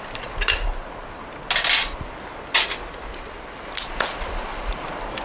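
Small aluminium kettle handled and set down on a metal grill grate over a charcoal fire: a series of light metal clinks and clatters, with two short scraping rattles about one and a half and two and a half seconds in.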